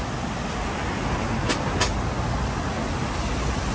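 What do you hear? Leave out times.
Road traffic with buses and cars passing, a steady low rumble that swells and fades.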